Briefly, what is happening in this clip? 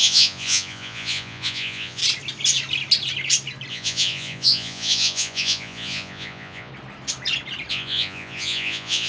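A flock of caged budgerigars chattering.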